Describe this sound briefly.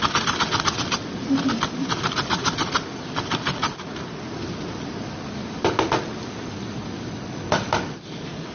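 Raw papaya being grated on a plastic box grater.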